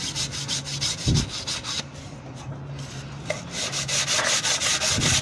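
Sandpaper rubbed by hand in quick back-and-forth strokes over the cast-iron gasket face of a Morris Minor cylinder head, cleaning the mating surface for a new head gasket. The scratching eases off about two seconds in and picks up again a second or so later.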